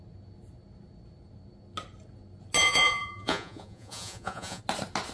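Kitchen clatter while measuring spices: a bright, ringing clink about two and a half seconds in, as a metal measuring spoon strikes glass, followed by several lighter clicks and knocks as the spice bottle and spoon are handled and set down.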